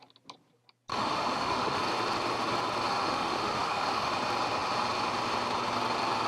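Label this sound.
lathe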